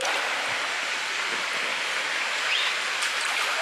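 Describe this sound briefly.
Steady rush of flowing stream water.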